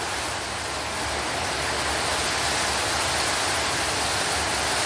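Heavy rain falling: a steady, even hiss that swells slightly about one and a half seconds in.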